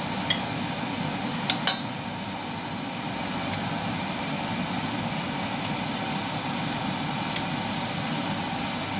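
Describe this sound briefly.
Steady low mechanical hum under a few light clinks of metal tongs against a nonstick frying pan as raw beef slices are laid in.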